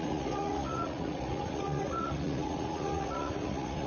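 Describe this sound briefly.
CNC wood lathe with a brush sanding unit running on a turned wooden spindle: a steady machine hum. Short high beeping tones at changing pitches come and go over it.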